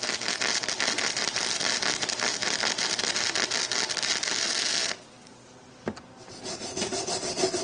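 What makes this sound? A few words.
welding arc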